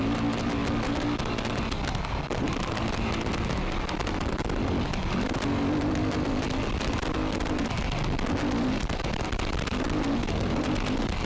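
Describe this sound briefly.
Yamaha YFZ sport quad's engine revving up and down as it is ridden hard around a dirt track, its pitch rising and falling again and again, over a steady rush of wind and ground noise.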